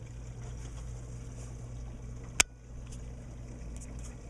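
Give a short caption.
Reef aquarium's running equipment: a steady low hum with water trickling and splashing, as from the pumps and overflow.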